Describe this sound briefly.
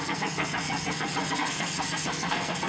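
Fiat Uno Turbo's turbocharged four-cylinder engine revving hard through the gears, its pitch climbing and dropping with each shift.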